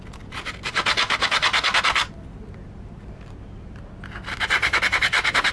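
Sandpaper rubbed by hand over a small carved wooden block in rapid back-and-forth strokes, in two bursts of about a second and a half each, smoothing off the fuzzy torn wood fibres left by milling.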